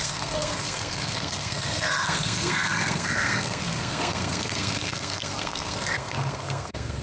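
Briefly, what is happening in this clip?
Hot oil sizzling steadily as marinated chicken 65 pieces deep-fry in a pot.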